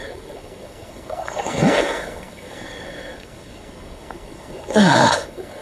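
A man's effortful grunts as he strains through deep, sucking mud: a short one about two seconds in and a louder one near the end, both falling in pitch, over the faint steady rush of creek water.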